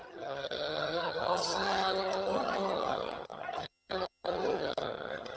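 Several voices chattering and calling over one another in a large hall. The sound cuts out completely twice, briefly, between about three and a half and four and a half seconds in.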